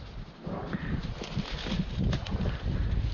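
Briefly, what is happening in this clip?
Wind rumbling on the microphone over the rustling, scuffing footsteps of a person and a pack mule walking through brush and deadfall, the mule loaded with canvas panniers of elk meat.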